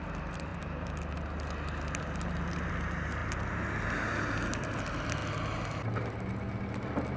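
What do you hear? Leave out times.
A steady low engine hum, like a vehicle running, with scattered sharp ticks.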